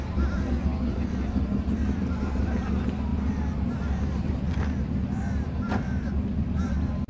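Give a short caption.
Distant voices chatting over a steady low rumble.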